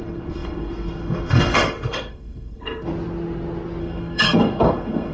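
Indoor household sounds: a steady low hum, with two short clusters of knocks and clatter, about one and a half seconds in and again near the end.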